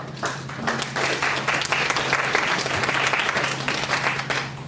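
Audience applauding. The clapping starts about half a second in, swells, and dies away shortly before the end.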